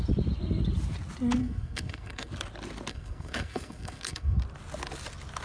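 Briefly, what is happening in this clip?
Handling noise from rummaging through a pile of discarded items.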